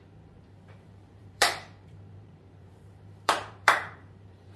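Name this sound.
claps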